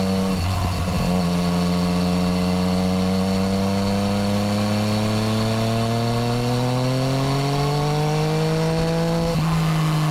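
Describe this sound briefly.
2015 Yamaha MT-09 Tracer's 847 cc inline-three running through an Akrapovic titanium full exhaust system, heard from the rider's seat. The engine note climbs steadily under acceleration and falls away as the throttle is eased off, several times over, with short breaks and sudden drops in pitch at gear changes.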